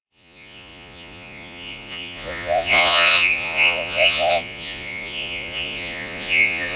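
Common hill mynas calling: after about a second of silence, a run of short arched whistles, with one louder, harsh call about two and a half seconds in.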